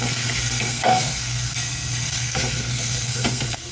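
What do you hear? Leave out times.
Food frying in oil in a pan, sizzling, with metal tongs and a spoon clicking and scraping against the pan.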